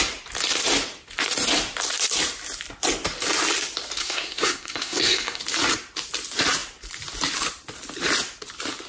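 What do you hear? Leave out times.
Hands stretching, pulling and pressing a large lump of homemade slime mixed with glitter and small beads, giving irregular bursts of sticky noise made of many small clicks and pops, with short quieter pauses between handfuls.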